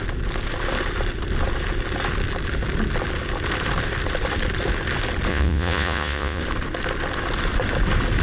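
Storm wind and heavy rain rushing over the microphone of a moving scooter: a steady noisy rush with a deep rumble of wind buffeting, and a few sharper taps scattered through it.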